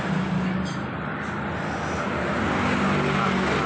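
Road traffic with a motor vehicle's engine running close by, a steady low drone that grows louder over the last second or so.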